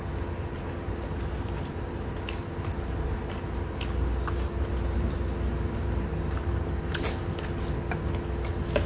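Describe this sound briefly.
Close-miked eating by hand: chewing and squishy mouth sounds with scattered small clicks and taps as roasted chicken and rice are handled, over a steady background hum.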